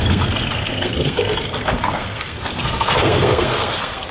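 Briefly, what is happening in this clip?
Small Suzuki outboard motor running on an inflatable boat, with water splashing around the hull and motor.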